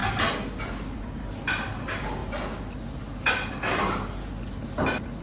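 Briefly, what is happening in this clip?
Dishes and cutlery clinking and clattering, about half a dozen short knocks spread through, over a steady low room hum.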